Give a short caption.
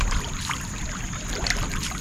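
Paddle strokes dipping and splashing beside a canoe.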